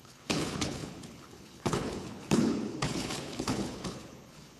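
Expandable baton strikes landing on a padded training suit: three loud, sharp hits within about two seconds, then a few lighter ones. Each hit echoes in a large, bare hall.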